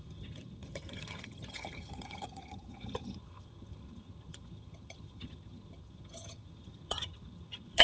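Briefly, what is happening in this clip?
Wood fire crackling, with scattered sharp pops.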